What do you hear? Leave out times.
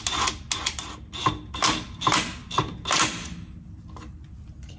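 Metal clinks, knocks and rubbing as a 2007 Toyota 4Runner's rear brake caliper is worked onto its mount over the rotor and its bolts are fitted.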